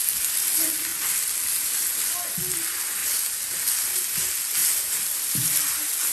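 Scrambled eggs sizzling with a steady hiss in a nonstick frying pan as they are stirred with a silicone spatula.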